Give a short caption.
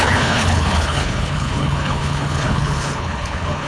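Side-loading garbage truck's engine dropping back from a rev to a steady idle.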